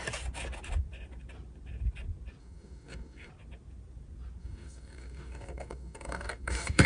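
Scissors snipping small V-shaped notches out of cardstock, with light clicks and scrapes of the paper being handled and pulled; a louder sharp click near the end.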